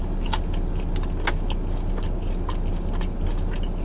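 Steady low hum inside a car cabin, with scattered small clicks and ticks from chewing a mouthful of fries, the sharpest about one and a half seconds in.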